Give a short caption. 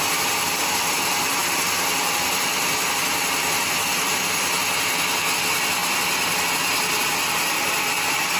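Band sawmill blade cutting through a large teak stump log, a steady sawing noise.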